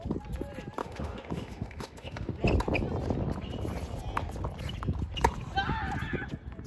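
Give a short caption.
A tennis point played out on a hard court: sharp pops of rackets striking the ball and the ball bouncing, with players' footsteps and short calls from the players between shots.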